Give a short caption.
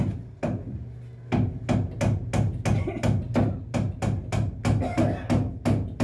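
Hammer blows.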